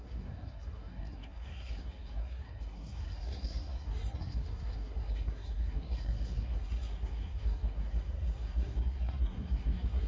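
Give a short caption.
Norfolk Southern 1014's diesel locomotive approaching at the head of a freight train, a low rumble growing steadily louder, with birds chirping.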